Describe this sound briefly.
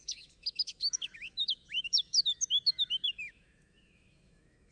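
Forest ambience of many birds chirping and calling over one another.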